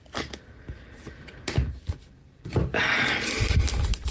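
Footy Stars trading cards being handled and flipped through by hand: a few light clicks and taps at first, then from about three seconds in a denser run of cards sliding and flicking against each other.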